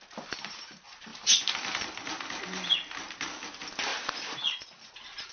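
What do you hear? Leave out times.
Two dogs play-fighting mouth to mouth (bitey face).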